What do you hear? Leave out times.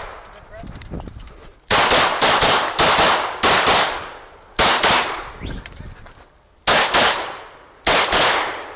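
Rapid pistol fire from a competitor shooting a USPSA stage. The shots come in quick pairs and short strings, broken by brief pauses between shooting positions, each shot with a short echo.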